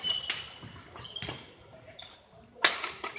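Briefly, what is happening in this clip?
Doubles badminton play on a wooden indoor court: irregular sharp knocks of rackets striking the shuttlecock and feet landing, with short high squeaks of court shoes.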